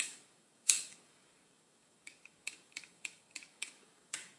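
ZB30J machine-gun trigger group worked by hand, its steel parts clicking: two sharp clicks in the first second, then a quick run of lighter clicks and one more sharp click near the end.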